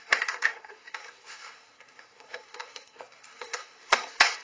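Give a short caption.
Plastic clicks and snaps as bulb sockets are twisted out of one car tail light housing and into another.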